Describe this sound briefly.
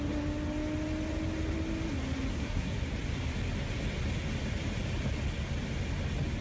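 2017 Nissan GT-R's twin-turbo V6 through an Armytrix titanium exhaust, heard from inside the cabin.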